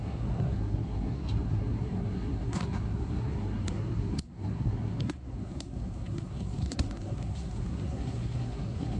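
Backed-up water pouring and splashing out of a cut PVC condensate drain line onto the roof membrane as the clogged line empties, with a few sharp clicks around the middle, over a steady low rumble.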